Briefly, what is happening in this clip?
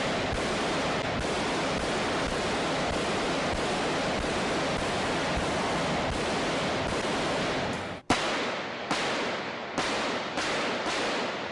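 Gunfire from an AK-style rifle shot at an armored SUV's bulletproof windshield.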